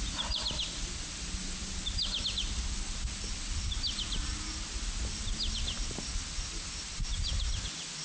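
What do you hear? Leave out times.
Outdoor nature ambience.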